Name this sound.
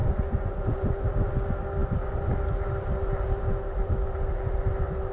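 motorcycle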